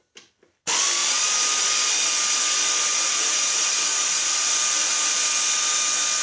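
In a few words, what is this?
air ratchet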